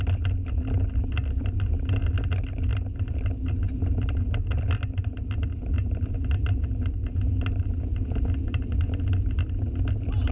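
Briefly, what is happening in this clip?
Mountain bike rolling fast along a trail, heard from a bike-mounted action camera: a loud, steady rumble of wind buffeting the microphone and tyres on the trail surface, with constant small rattles and ticks.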